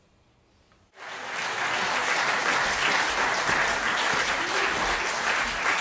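About a second of hush, then audience applause breaks out suddenly and carries on steadily, many hands clapping at once.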